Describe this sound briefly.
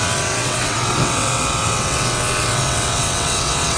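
Corded electric dog grooming clippers running steadily, buzzing as they are worked through a dog's short coat on the rear and legs, with a few sharp clicks.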